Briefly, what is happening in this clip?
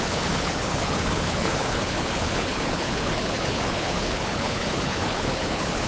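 River water rushing and churning through a rocky gorge: a steady, even roar of whitewater.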